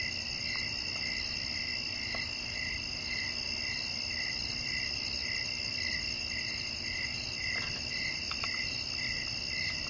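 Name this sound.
cricket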